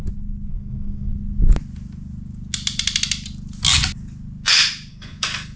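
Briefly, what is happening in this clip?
Plumbing work on a 12-volt water pressure pump.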